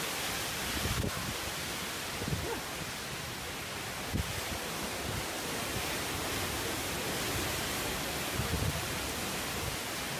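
Category 2 cyclone wind and driving rain making a steady rush of noise, broken by a few brief low thumps.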